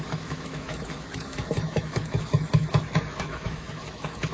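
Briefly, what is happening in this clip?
Fat and skin of a stuffed pork roll crackling as it roasts in a charcoal drum cooker.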